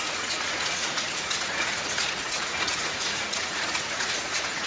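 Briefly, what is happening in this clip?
Automatic wire mesh weaving machine running: a steady, dense metallic clatter of rapid clicks and rattles.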